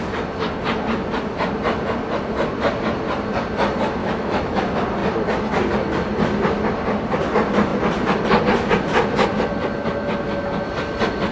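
1943 Baldwin-built AC16 steam locomotive arriving at low speed: steam hissing and a run of clicks as its wheels cross the points, getting a little louder as it draws near.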